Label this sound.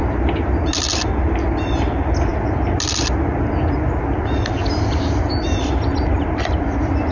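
bird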